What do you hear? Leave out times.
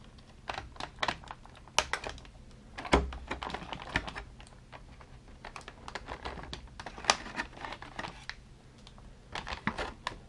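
Clear plastic packaging crinkling and rustling in irregular bursts, with sharp clicks and snips from small cutters as an action figure is freed from its plastic.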